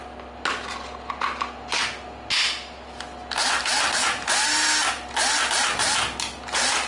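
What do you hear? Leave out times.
Makita 10.8 V cordless driver-drill running off the trigger.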